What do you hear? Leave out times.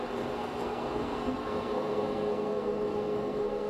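Milling machine running steadily as a five-flute countersink cuts into a copper vise jaw: an even, steady hum with cutting noise and no chatter.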